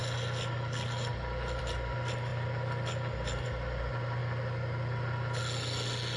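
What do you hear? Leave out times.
Bench grinder motor running with a steady hum while a homemade wheel dresser is worked back and forth across the spinning grinding wheel. It makes scratchy, rasping bursts of uneven length.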